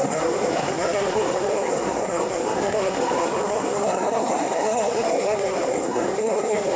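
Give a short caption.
Drilling rig machinery running loudly as heard up in the derrick: a steady mechanical din.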